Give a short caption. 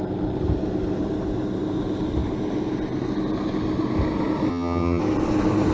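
Outboard motor of an approaching boat running steadily, its engine note growing louder as it nears.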